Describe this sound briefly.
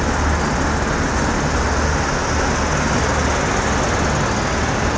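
Six-car V/Line VLocity diesel multiple unit rolling past as it departs, its underfloor diesel engines giving a steady low drone under an even rumble of the passing carriages.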